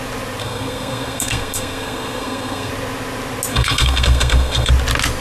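Computer keyboard keystrokes: a couple of isolated key taps, then a quick run of keypresses about three and a half seconds in.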